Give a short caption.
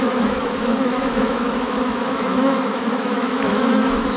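Many honeybees buzzing in flight at the hive entrance during orientation flights, a steady busy hum of many wings.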